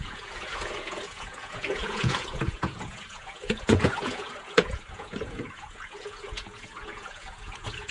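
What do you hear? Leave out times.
Seawater splashing and sloshing against the side of a small outrigger boat as hands work in the water over the side, with scattered knocks.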